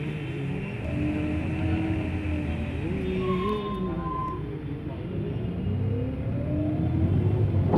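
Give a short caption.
Engine and cabin noise of a city bus heard from inside while it drives through traffic, the engine note rising and falling with speed and gear changes.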